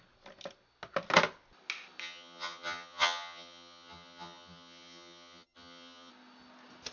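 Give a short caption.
Household handling sounds: a string of sharp clicks and knocks as a cabinet door and small plastic air-freshener parts are handled on a kitchen counter.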